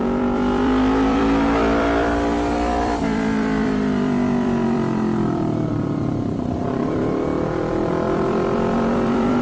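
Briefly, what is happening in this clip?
Kawasaki Ninja 250 (2019) parallel-twin engine running through a very loud aftermarket exhaust, heard from the rider's seat while riding in traffic.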